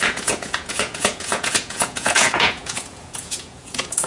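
A deck of tarot cards being shuffled by hand: quick slapping strokes about four a second, dying down about three seconds in as the shuffling stops and a card is drawn.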